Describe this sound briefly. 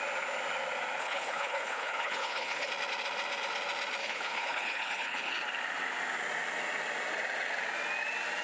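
Simulated B-25 radial engine sound from a ShockWave sound module playing through speakers in a model's nacelles, running steadily.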